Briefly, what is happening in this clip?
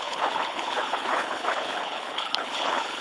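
Dirt bike running while ridden along a rough, rocky track.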